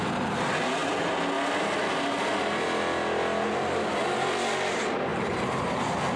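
Dodge Challenger drag car doing a burnout: its V8 engine revving hard while the spinning rear tyres smoke on the pavement, the revs dipping and climbing again about halfway through.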